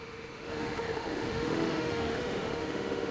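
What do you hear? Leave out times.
BMW R1200R's 1170 cc boxer twin being started.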